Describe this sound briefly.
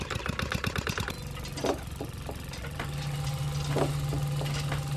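Miniature model machinery running.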